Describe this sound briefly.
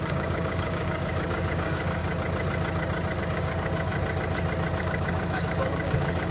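An engine idling steadily with a fast, even pulse.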